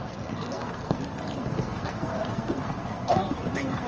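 A horse cantering on a sand arena surface, its hoofbeats sounding as repeated short thuds, with indistinct voices in the background.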